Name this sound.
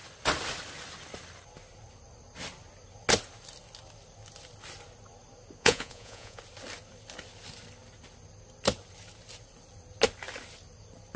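chopping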